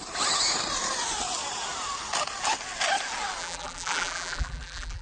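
Brushless electric motor of a radio-controlled buggy running, its whine falling in pitch about half a second in, over tyre and chassis noise on snow and grass. Several sharp clicks or knocks follow in the second half.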